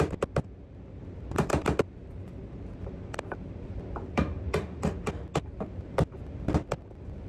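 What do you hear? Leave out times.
Sharp knocks and taps of hand-tool work on a wooden workpiece, with a wooden mallet striking a chisel, in irregular clusters over a steady low hum.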